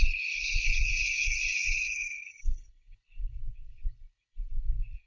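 A steady hiss of blowing air that lasts about three seconds and then fades out. Low, irregular bumps and knocks come and go throughout.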